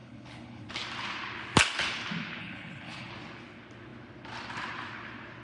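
A baseball bat strikes a pitched ball once, a sharp crack about one and a half seconds in that echoes off the walls of a large indoor hitting building. A softer rushing noise swells about a second before the hit and again near the end.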